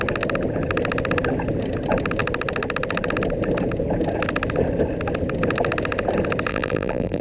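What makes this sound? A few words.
wind and water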